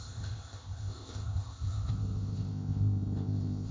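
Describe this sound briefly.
Small electric motor of a model vehicle running on the layout's track.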